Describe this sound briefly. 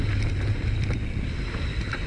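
Mountain bike descending a dirt trail: wind buffeting the bike-mounted microphone with a steady low rumble from the tyres rolling over dirt, and scattered clicks and knocks from the bike over bumps.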